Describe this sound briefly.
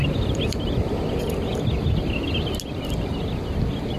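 Shoreline ambience: a steady low rumble of wind on the microphone.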